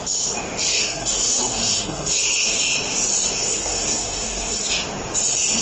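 Hand nail file rasping on a large parrot's claws in repeated back-and-forth strokes, each a fraction of a second to nearly a second long, with short pauses between. The claws are being filed down because they are overgrown and too sharp.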